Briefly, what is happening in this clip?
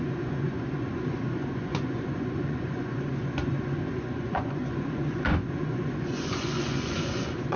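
Scattered clicks and clinks of a metal spoon against a tin and a stainless steel pot.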